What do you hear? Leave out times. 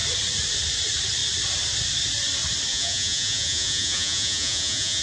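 A steady high-pitched hiss, with two short louder rushes of noise.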